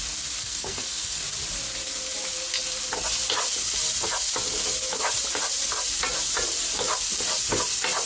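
Mushrooms and mixed vegetables sizzling steadily in a non-stick frying pan. About three seconds in, a wooden spatula starts stirring them, scraping and tapping against the pan in quick repeated strokes.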